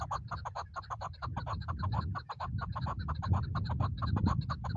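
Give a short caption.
Chukar partridges calling.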